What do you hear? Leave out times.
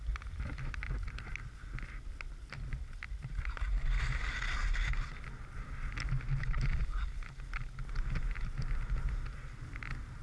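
Skis hissing and scraping over snow on a downhill run, with wind buffeting the microphone as a low rumble.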